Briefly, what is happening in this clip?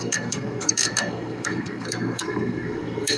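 Irregular sharp metallic clicks and ticks of an open-end wrench working a nut on the threaded mounting bolt of a fire-valve tamper switch, tightening it a little.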